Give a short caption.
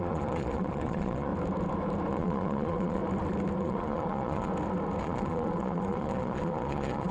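Steady wind and road noise of a road bicycle in motion, heard through a bike-mounted camera, with a constant hum underneath.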